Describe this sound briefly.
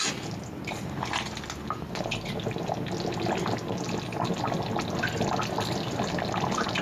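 Thick chicken curry gravy simmering in a kadhai, bubbles popping and plopping in a steady scatter of small soft pops.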